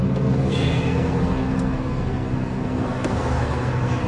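A car engine idling steadily in a low, even drone, with a couple of faint clicks.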